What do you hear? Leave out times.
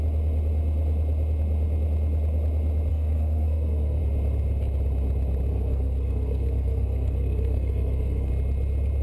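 Cessna 152's four-cylinder Lycoming piston engine running, heard from inside the cabin as a steady low drone.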